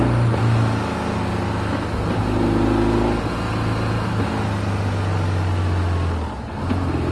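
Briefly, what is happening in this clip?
BMW R1200GS boxer twin running through its stock exhaust while riding, the engine note rising and falling as the throttle is opened and rolled off several times.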